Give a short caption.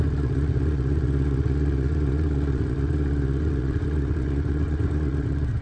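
Ducati Monster 821's L-twin engine idling steadily, heard close to its twin-outlet exhaust.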